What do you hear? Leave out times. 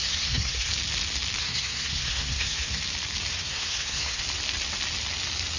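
Splash pad water jets spraying steadily onto wet concrete: a continuous hiss of falling water.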